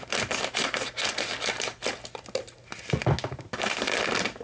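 Clear plastic packaging crinkling and rustling as a hair wrap towel is worked out of its bag, loudest just before the end.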